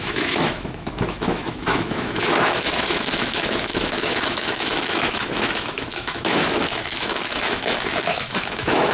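A cardboard Kellogg's Special K cereal box is opened and its plastic inner bag is pulled apart, crinkling steadily. There are a couple of sharp snaps near the start and a louder crackle about six seconds in.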